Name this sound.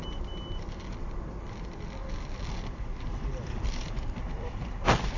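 car crash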